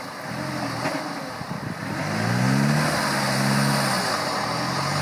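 Land Rover Discovery's diesel engine revving up about one and a half seconds in, holding for a couple of seconds and easing off, with the truck beached on its axles in deep mud and not moving.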